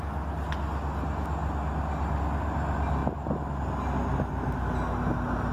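Metra diesel commuter train approaching the platform: a steady low rumble that grows slightly louder as it nears, with a steady hum joining about two-thirds of the way through.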